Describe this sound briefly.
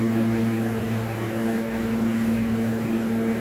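Steady low machinery hum holding one pitch with overtones, rising and falling a little in loudness.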